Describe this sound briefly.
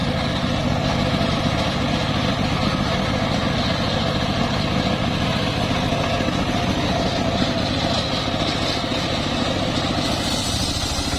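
Engine-driven homemade circular sawmill running steadily.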